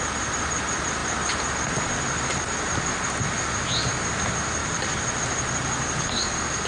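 Crickets trilling steadily in one high, unbroken tone, with a few faint clicks and short high chirps.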